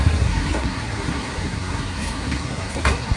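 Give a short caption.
Low outdoor background rumble with a few faint, light clicks as metal hand tools are handled against steel tubing.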